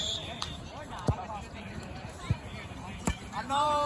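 A volleyball being struck by hand: two sharp smacks about two seconds apart, with a softer hit between them.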